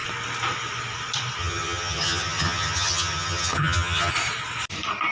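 A hand scraping and scooping wet ground masala paste off a stone grinding slab (ammi) into a clay bowl: soft wet squishing and scraping with small clicks, and one louder knock about four seconds in.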